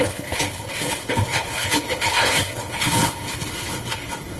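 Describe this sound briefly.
Clicks, knocks and rubbing from hands reconnecting a toilet supply line, threading its coupling nut onto the shank of a new fill valve under the tank.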